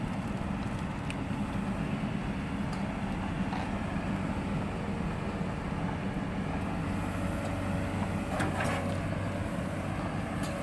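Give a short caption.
Excavator's diesel engine idling steadily as the power source for jump-starting a crane's weak batteries.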